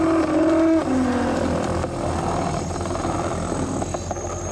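Hydraulic log splitter running under load as a coconut-palm log is forced through its splitting wedges, with a steady machine hum throughout. A pitched whine strains through the first second, then drops lower and fades. A few sharp knocks come near the end.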